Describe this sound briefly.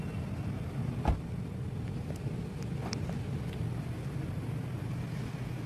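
Steady low road and engine rumble of a car heard from inside the cabin while driving.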